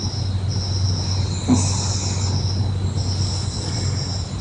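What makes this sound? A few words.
cricket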